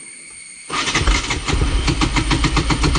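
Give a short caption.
Motorcycle engine running.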